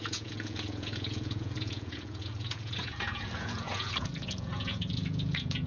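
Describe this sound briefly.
Eggs deep-frying in hot oil in a wok, crackling and spattering with many sharp pops.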